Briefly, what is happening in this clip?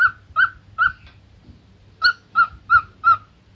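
Cockatiel singing.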